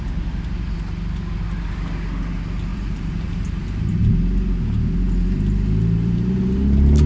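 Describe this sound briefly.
Toyota Celica ST205's turbocharged 2.0-litre inline-four, with its exhaust freshly repaired, idling steadily as heard from inside the cabin, with a few sharp clicks.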